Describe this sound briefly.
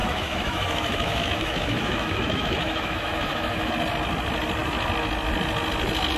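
Heavy diesel earthmoving machinery, an excavator and dump truck, running steadily at work.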